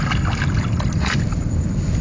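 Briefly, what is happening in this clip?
Sloshing and splashing of muddy paddy water as rice seedlings are pulled up by hand from a nursery bed.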